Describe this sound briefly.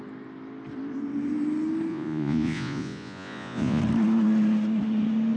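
BMW M4 GT3 racing car's 3.0-litre twin-turbo inline six running at speed on track, its note rising as it accelerates.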